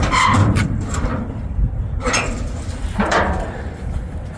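Sheet-metal hood of a 5-ton military 6x6 truck being pushed up and open by hand: a few short scrapes and clunks of the hood and its hinges, with a small click near the end.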